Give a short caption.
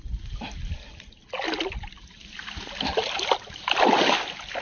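Water splashing and dripping as a wet gill net with fish caught in it is pulled out of a pond by hand.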